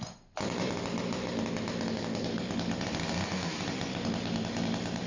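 Echo CS3000 two-stroke chainsaw warm-started with the choke off: it fires briefly and cuts out, then about half a second in it starts and runs steadily.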